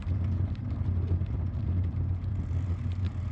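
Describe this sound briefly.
Steady rumble of wind noise and rolling road noise on a bicycle-mounted action camera's microphone while riding, with a couple of brief knocks from bumps in the path.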